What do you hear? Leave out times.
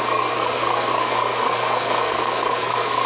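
An electric machine runs steadily with a mains hum and a fast, even pulsing whir.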